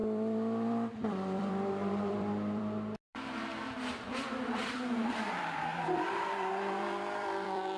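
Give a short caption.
Rally cars accelerating hard through a stage, each engine note climbing in pitch through the gears with short dips at the upshifts.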